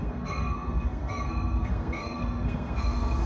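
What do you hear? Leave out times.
Passenger diesel locomotive (EMD F59PHI) rumbling in as it pulls slowly into a station.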